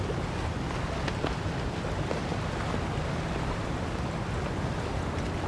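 Steady rushing ambience of a ship's deck at sea: water wash and wind, with a low rumble underneath.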